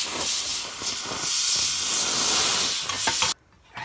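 Oxy-fuel torch flame hissing steadily as it heats a bent steel axle bracket red-hot for straightening. The hiss cuts off suddenly about three and a half seconds in, leaving a few faint metallic clinks.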